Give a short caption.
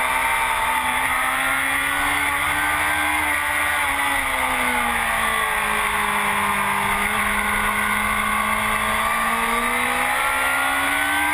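Honda CBR1000RR inline-four engine breathing through a full Akrapovic exhaust, running at speed with its revs rising and falling in slow, smooth swells.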